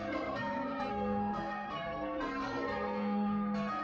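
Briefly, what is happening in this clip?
A ring of six church bells, tenor 9–0–0 in A♭, being change-rung, heard close up in the bell chamber: a fast, even stream of overlapping strikes.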